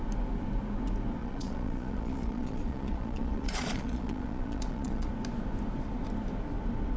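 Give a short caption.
Scattered small metallic clicks and clinks of a precision screwdriver and tiny screws as an iPhone 6 Plus's logic-board screws are taken out.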